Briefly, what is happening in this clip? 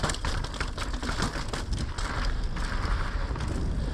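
Mountain bike tyres rolling fast over loose gravel and packed dirt on a downhill trail: a constant crunching rattle with many sharp knocks as the bike hits stones and bumps, over a low wind rumble on the microphone.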